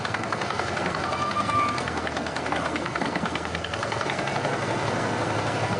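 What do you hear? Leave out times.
Bucyrus-Erie 15-B cable backhoe running as it crawls on its steel tracks: a steady, rapid mechanical clatter, with a few short high squeaks.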